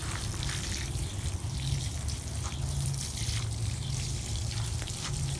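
Water trickling and splashing from the spout of a plastic watering can onto soil and seedlings, a soft steady pour, over a low steady rumble.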